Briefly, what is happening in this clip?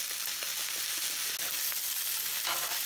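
Fried rice sizzling in a hot frying pan as it is stirred, with scattered clicks of the utensil against the pan.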